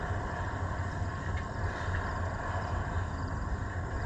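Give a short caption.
Steady rumble of the John Deere 9RT track tractor running under load while pulling a chisel plow.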